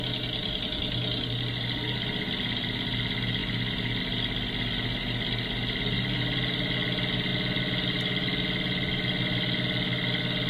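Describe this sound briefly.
Home-built three-cylinder compressed-air engine running steadily on air, vibrating somewhat, its note shifting slightly a few times.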